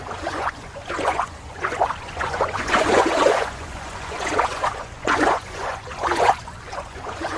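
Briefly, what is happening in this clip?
Water sloshing and splashing in a run of irregular swishes.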